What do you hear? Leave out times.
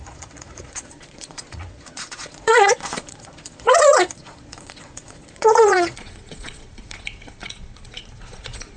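A person chewing chicken curry and paratha close to the microphone, with scattered wet mouth clicks and smacks.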